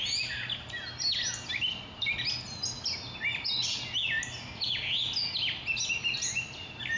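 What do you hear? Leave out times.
Dawn chorus: many songbirds singing at once, a dense, unbroken tangle of overlapping chirps and quick rising whistled sweeps.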